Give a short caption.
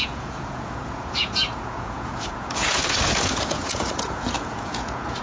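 Young chickens giving short, high chirps now and then.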